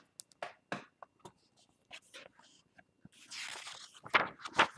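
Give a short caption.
A hardcover picture book being opened and its pages turned: paper rustling and sliding, with scattered short knocks of the cover and pages.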